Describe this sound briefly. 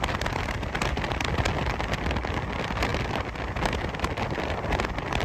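Wind buffeting the microphone: a loud, steady rushing rumble with constant fluttering gusts.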